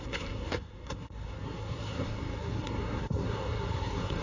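A plastic glove box lid clicking shut about a second in, followed by a few light handling knocks over a low steady hum.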